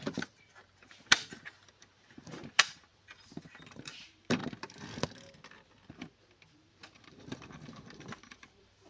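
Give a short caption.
Handling noises from a diecast metal model 4x4: sharp clicks and taps, a dozen or so spread out, as it is gripped, turned over and set down, with rustling scrapes as it is pushed across cardboard.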